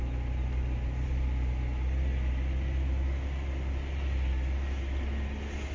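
Car engine and road noise heard from inside the cabin while driving uphill: a steady low drone that eases slightly about four and a half seconds in.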